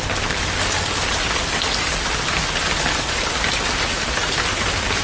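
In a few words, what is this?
hiss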